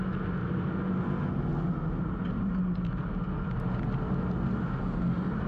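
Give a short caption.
Street stock race car's V8 engine running hard under racing load, heard from inside the cockpit.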